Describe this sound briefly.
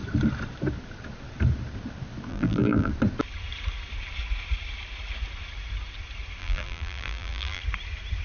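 A fishing kayak on open water, with irregular knocks and water slaps against the hull.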